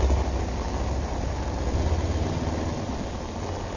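Steady rain hissing on a wet street, under the low rumble of motor traffic moving through it, which swells briefly twice.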